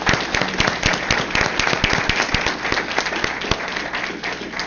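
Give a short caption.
An audience applauding, with sharp hand claps close to the microphone from the woman at the podium standing out over the crowd.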